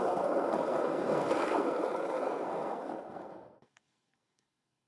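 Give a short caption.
Skateboard wheels rolling on asphalt.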